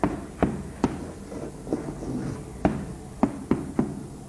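Chalk tapping on a blackboard while Arabic letters with short vowel marks are written: about seven sharp, irregularly spaced taps.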